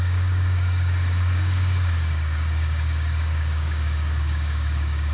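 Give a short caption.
4x4 vehicle driving slowly.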